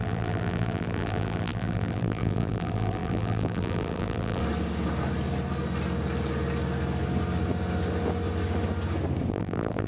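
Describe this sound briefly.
Boat engine running steadily.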